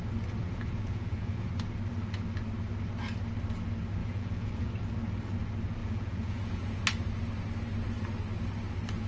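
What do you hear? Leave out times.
Plastic spatula spreading and pressing soft grated radish batter in a metal cake tin, giving scattered light taps and clicks.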